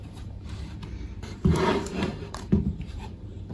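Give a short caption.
A car amplifier being handled and positioned on a wooden mounting board.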